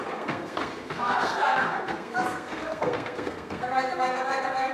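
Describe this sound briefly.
Small children running on a wooden floor, many quick light footfalls tapping and thudding.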